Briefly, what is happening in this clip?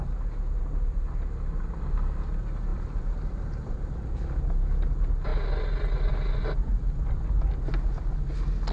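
Steady low rumble of a car's engine and tyres heard from inside the cabin on a slow drive over rough, broken concrete.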